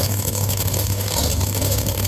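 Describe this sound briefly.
Drag car's engine idling steadily and loudly at a low pitch, with no revving.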